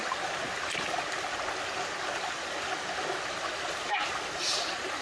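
Mountain stream running over rocks, a steady low rush of water. A small click comes about a second in, and a short, louder, sharp sound about four seconds in.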